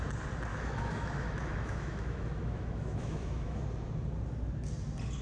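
Busy badminton hall ambience: a steady background of crowd chatter and hum, with a few sharp clicks of rackets hitting shuttlecocks on nearby courts.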